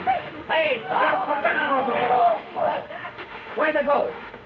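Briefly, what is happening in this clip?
Several men shouting and yelling over one another, with knocks and bumps from a scuffle.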